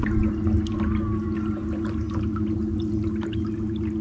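Small boat's outboard motor running steadily at trolling speed, a constant low hum, with water trickling alongside.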